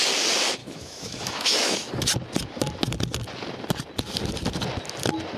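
A person blowing hard to clear sand away: three short, loud puffs of breath close to the microphone in the first two seconds. These are followed by a run of sharp crackling clicks over wind rumble.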